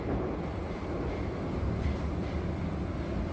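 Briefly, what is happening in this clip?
Running noise of a modernized Sofia Metro train heard from inside the car while it travels between stations: a steady, loud low rumble of wheels and running gear.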